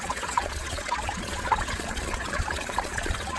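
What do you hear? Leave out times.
Ocean surf washing steadily against a rocky shore, with wind buffeting the microphone as a low, uneven rumble underneath.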